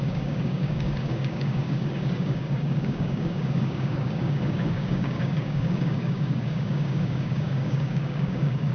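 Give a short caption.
A miniature railway locomotive's engine running steadily at an even speed, with no change in pitch.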